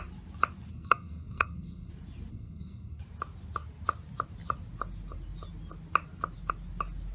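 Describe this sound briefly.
Large knife chopping on a round wooden cutting board, sharp knocks.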